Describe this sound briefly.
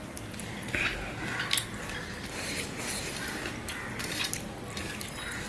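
Wet, crackly squishing of shredded pomelo pulp being kneaded and mixed by hand on a steel plate.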